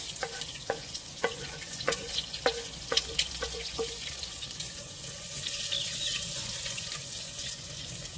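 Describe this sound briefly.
Sliced onions sizzling as they go into a hot aluminium pot over a wood fire.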